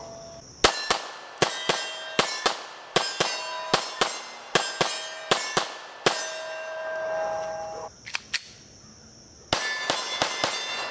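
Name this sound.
pistol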